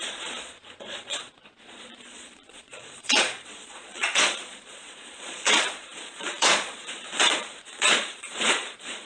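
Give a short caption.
Thin plastic sheeting wrapped around an electric guitar in its cardboard box being pulled back and unwrapped by hand: irregular crinkling rustles.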